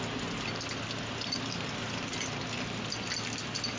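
Water running and splashing steadily from a faucet into a plastic bucket, with a few faint clicks.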